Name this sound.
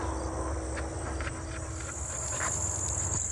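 insects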